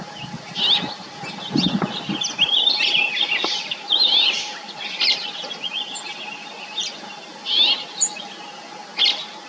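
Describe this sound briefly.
Small songbirds chirping and tweeting in many short, separate calls, with a faint steady hum underneath.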